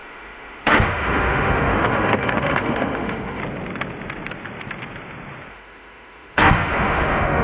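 Two rifle shots about six seconds apart from a Mosin Nagant firing steel-core 7.62x54R rounds at a steel plate. Each is a sharp, loud crack that trails off over several seconds.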